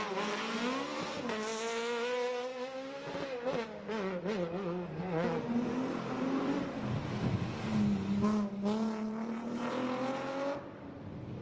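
Rally cars' engines revving hard through a corner, the pitch climbing and dropping again and again with the gear changes and lifts: first a Citroën C2, then a Nissan 350Z. Sharp crackles and some tyre squeal come in among the engine note.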